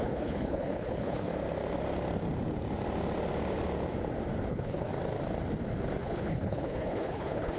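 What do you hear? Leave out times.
Club kart's small engine running hard as the kart laps, heard from on board. Its pitch sags and climbs again as the kart slows for corners and accelerates out of them.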